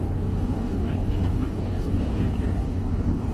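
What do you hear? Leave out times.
Steady road and engine noise inside a vehicle cruising at highway speed: a constant low rumble.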